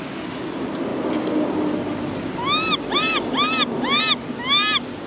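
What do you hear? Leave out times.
Baby macaque crying.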